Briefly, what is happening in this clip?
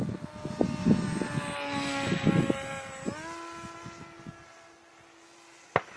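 HobbyKing Bixler 2 electric RC plane's motor and propeller whining on a low pass.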